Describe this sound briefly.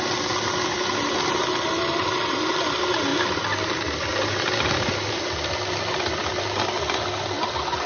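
Electric drive motors and gearboxes of a radio-controlled toy bulldozer whirring steadily as it pushes dirt with its blade and drives off on its tracks.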